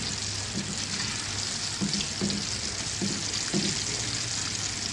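Battered boneless chicken pieces deep-frying in hot oil, a steady sizzle, with light clinks of a wire-mesh skimmer stirring them through the oil.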